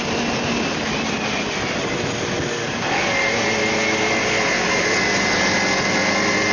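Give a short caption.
Kawasaki Ninja 250's parallel-twin engine under way, its pitch rising and falling as the rider accelerates, shifts gears and rolls off through the bends, over a steady rush of wind on the microphone.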